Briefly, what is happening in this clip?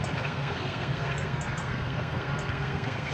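Steady industrial roar from a coal-fired power station: a continuous rushing noise with a low hum underneath.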